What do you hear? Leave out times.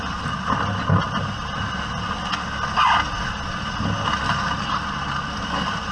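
Tractor-drawn cable plough being dragged through the soil of a roadside verge as it lays microducts: a steady mechanical rattle and scraping.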